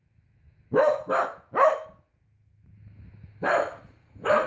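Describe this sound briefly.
Corgis barking in short bursts.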